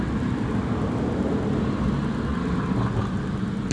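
Steady low outdoor rumble, with a single sharp tap about three and a half seconds in: a thrown plastic blitz ball striking its target.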